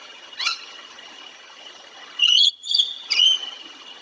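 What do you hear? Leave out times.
Rainbow lorikeet calling.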